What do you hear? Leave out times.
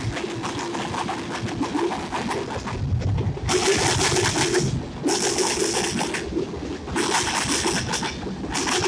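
Freight train of covered hoppers and tank cars rolling past, with a steady rumble of steel wheels on rail.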